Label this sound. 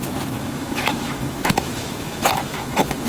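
braiding disc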